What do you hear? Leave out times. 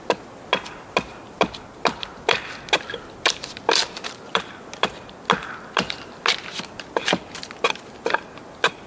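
Axe chopping into wood.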